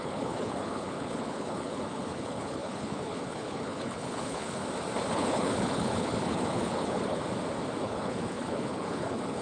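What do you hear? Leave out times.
Ocean surf washing steadily.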